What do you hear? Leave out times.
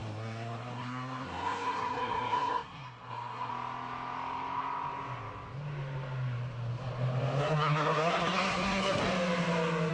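A series of historic rally cars, among them a Porsche 911 with its flat-six and an MG Metro 6R4 with its V6, driven hard past one after another, engines revving up and dropping back repeatedly through gear changes and corners.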